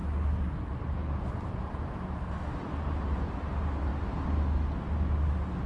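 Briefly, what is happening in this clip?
Steady city road traffic noise passing along the street.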